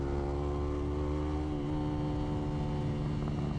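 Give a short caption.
A motor vehicle's engine running steadily while on the move, its pitch slowly rising and falling as it speeds up and slows down.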